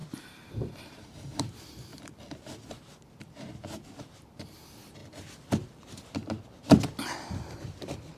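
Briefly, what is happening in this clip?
Utility knife cutting plasterboard: quiet scraping and scoring of the blade through the board, with a few sharper knocks and clicks.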